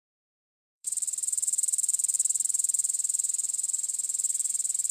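Insect chirring: a high, rapidly pulsing trill that starts abruptly about a second in and stops suddenly at the end.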